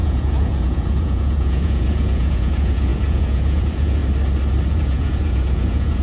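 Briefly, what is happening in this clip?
Jagatjit straw reaper threshing wheat, driven by a Swaraj 963 tractor: a loud, steady machine noise with a strong deep hum, as straw and grain pour out beneath the machine.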